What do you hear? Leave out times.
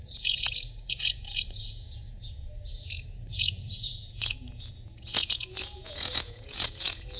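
House martins twittering at their mud nests: many short, high chirps in quick bouts.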